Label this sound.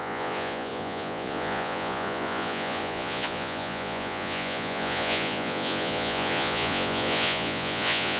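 jet aircraft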